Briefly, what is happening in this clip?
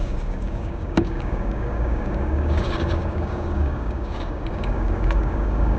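Scattered sharp clicks and light scraping of car interior parts being worked loose by hand, over a steady low hum.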